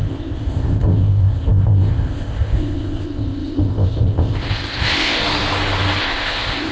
大仁街, Tamsui District, New Taipei City - temple fair
Traditional temple festivals, Firecrackers sound, temple fair
New Taipei City, Taiwan